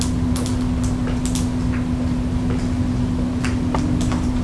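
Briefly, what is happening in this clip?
Peregrine falcon tearing at quail meat with its beak: scattered, irregular clicks and short ripping sounds.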